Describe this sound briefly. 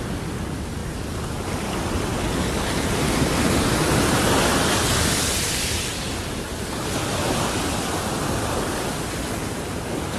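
Small sea waves breaking and washing up a sandy shore.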